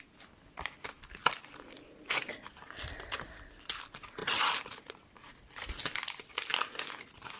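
Panini sticker packet's wrapper crinkled and torn open by hand: a run of small crackles with one brief louder rip a little after the middle.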